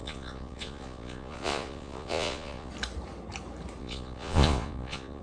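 A plastic fork clicking and scraping in a plastic takeout container of Thai food, in short irregular ticks and brief scrapes, with one louder thump just before the end.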